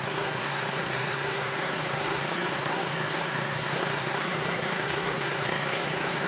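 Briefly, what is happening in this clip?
Pressure washer running steadily, its spray hissing onto a wooden deck.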